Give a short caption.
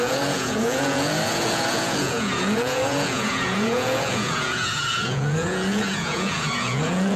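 Drift car's engine heard from inside the cabin, revving up and falling back over and over as the car slides, over continuous tyre squeal.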